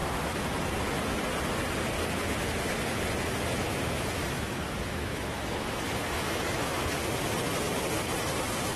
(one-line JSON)
{"title": "Jilin Rd., Taitung City - Standing on the embankment", "date": "2014-09-06 08:48:00", "description": "Standing on the embankment, Waves, Fighter, Traffic Sound, The weather is very hot\nZoom H2n MS+XY", "latitude": "22.79", "longitude": "121.18", "altitude": "9", "timezone": "Asia/Taipei"}